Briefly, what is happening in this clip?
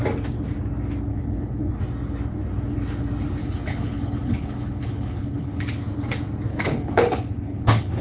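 Tattoo machine running with a steady low buzz, with scattered clicks and knocks from tools and supplies being handled.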